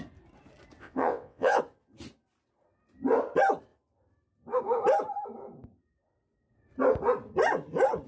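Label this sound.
dog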